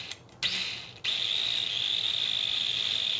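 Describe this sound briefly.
Small 12-volt cordless drill: a few short blips of the motor.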